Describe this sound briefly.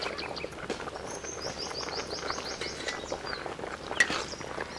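Small birds singing rapid trills of evenly repeated high chirps, several runs, over a steady crackling, bubbling noise from the curry boiling hard in the iron wok.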